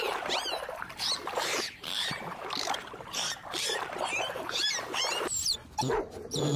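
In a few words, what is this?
animals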